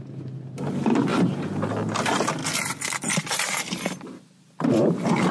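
Clicks and rattles of a phone camera being handled and moved around inside a car, briefly dropping away about four and a half seconds in before the clatter resumes.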